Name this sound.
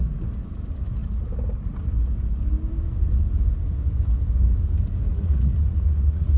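car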